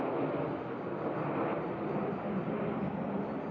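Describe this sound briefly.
Jet engines of the Red Arrows' formation of BAE Hawk T1 trainers flying overhead, a steady rushing jet noise with no breaks.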